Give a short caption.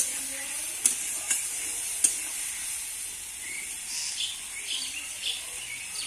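Sliced flat beans, potatoes and carrots sizzling as they fry in hot oil in a steel karahi, with a steel spatula clicking and scraping against the pan as they are stirred.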